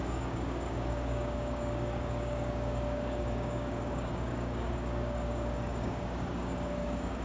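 Steady factory machinery noise from a conveyor line: a dense whir with a held mid-pitched whine and a low hum.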